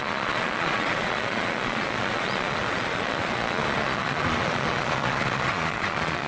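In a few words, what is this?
jet airliner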